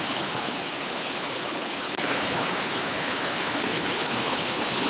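Heavy monsoon rain pouring down on a waterlogged street, a dense steady hiss of rain on water, growing slightly louder about two seconds in.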